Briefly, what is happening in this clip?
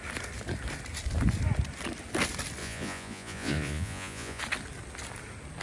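Hurried footsteps on dry leaf litter and fallen sticks.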